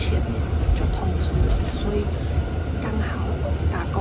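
Steady low engine and road rumble of a moving bus heard from inside its cabin, under a woman talking in Mandarin.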